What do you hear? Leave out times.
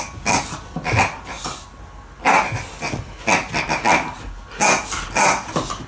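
American Akita puppy making short, sharp sounds in irregular bursts while playing with and mouthing a toy pig.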